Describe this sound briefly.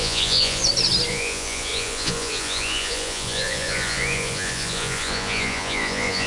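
Songbirds singing all around, many short chirps and whistles overlapping.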